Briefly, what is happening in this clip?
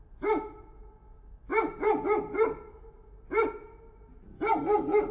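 A dog barking over and over, in quick runs of two to seven barks with short pauses between the runs.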